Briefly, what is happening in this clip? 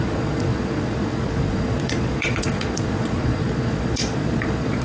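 Small plastic-and-glass clicks and taps from a makeup brush, a plastic compact and a glass dish being handled.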